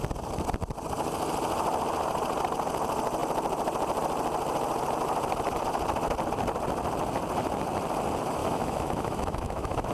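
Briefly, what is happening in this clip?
Helicopter running steadily in flight, heard loud from the open doorway.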